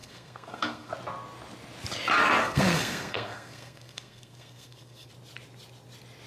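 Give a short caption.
Wooden parts and tools being handled on a workbench: a few faint clicks.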